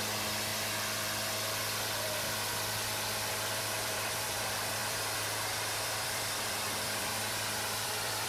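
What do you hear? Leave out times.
Tractor diesel engine running at a steady speed, very loud and overloading the phone's microphone: a constant low hum under a dense hiss.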